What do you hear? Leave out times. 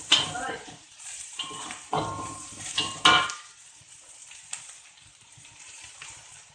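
Wooden spatula scraping and knocking against a metal wok as sliced shallots, green chilies and dried anchovies (ikan bilis) sizzle in hot oil.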